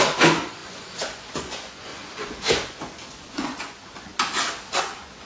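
Short scattered scrapes and knocks of tiling work: a notched trowel scraping tile adhesive on the wall at the start, then tools and materials being handled and set down.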